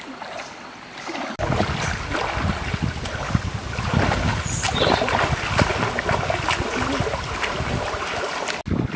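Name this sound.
water splashing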